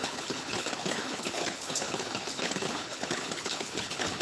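Rain falling, drops striking a hard surface close by in a dense, irregular run of small taps.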